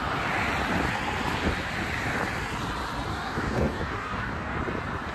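Wind buffeting the microphone of a camera carried on a moving bicycle, over the steady noise of car traffic on the road alongside, with a few brief low bumps.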